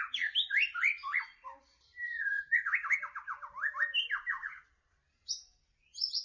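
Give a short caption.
White-rumped shama (murai batu) singing: a string of short, varied trilled phrases, one after another with brief pauses, over a low steady rumble.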